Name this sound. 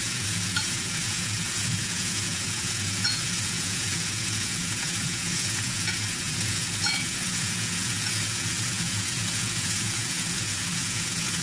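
frying food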